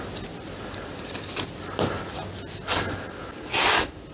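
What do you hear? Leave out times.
Hands handling a fishing net's twine and float line.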